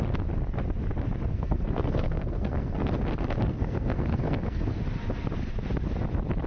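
Wind buffeting the microphone, a steady loud low rumble, with scattered small clicks through it.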